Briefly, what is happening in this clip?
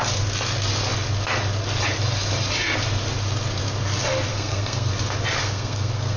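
Egg and okra frying in a pan with a quiet sizzle.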